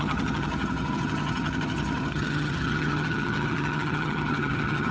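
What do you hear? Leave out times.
Single-cylinder diesel engines of Kubota two-wheel walking tractors running steadily while pulling loaded trailers, a continuous even chugging.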